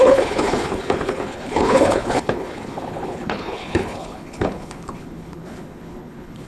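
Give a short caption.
Kitchen prep handling.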